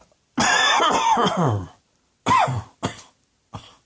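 A person coughing: a run of several coughs starts about half a second in and lasts over a second. Two shorter coughs follow around two and a half and three seconds.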